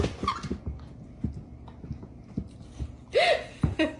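A large dog jumping around on a hardwood floor in play, its paws and body landing in scattered low thumps, with one short vocal sound about three and a half seconds in.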